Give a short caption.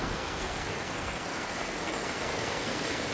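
Floodwater steadily rushing and splashing up along the side of a vehicle as it drives through the flooded road.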